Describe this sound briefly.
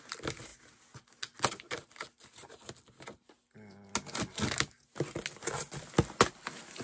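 A cardboard shipping box being opened by hand: irregular tearing, crinkling and rustling of tape, cardboard and packing, with sharp scratchy clicks.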